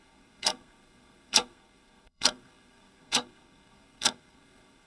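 A clock ticking steadily, six sharp ticks evenly spaced a little under a second apart, over a faint hiss.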